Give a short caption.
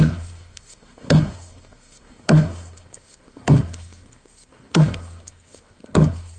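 Forged Toporsib 'Burunduk' axe on a 75 cm handle chopping into a dry standing-dead tree trunk, biting out the felling notch in small chips.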